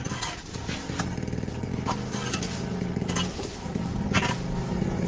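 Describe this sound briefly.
A rake scrapes leaves and grit across concrete pavement in separate strokes.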